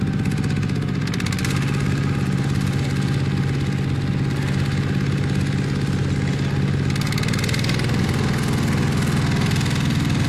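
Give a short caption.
Two-wheel walking tractor's single-cylinder diesel engine running steadily under load as it drags a loaded trailer through soft, muddy paddy stubble on cage wheels.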